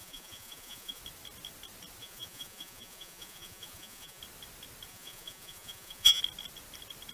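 Rapid, even, high-pitched ticking, about six ticks a second, over a faint steady hiss. One sharper, louder click comes a little after five and a half seconds in.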